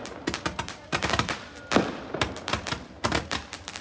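A handheld firework tube spraying sparks and crackling with rapid, irregular sharp pops.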